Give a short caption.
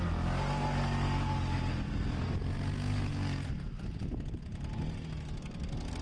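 CFMoto ZForce 550 side-by-side buggy engine revving as it is driven through soft sand, its pitch rising and falling repeatedly.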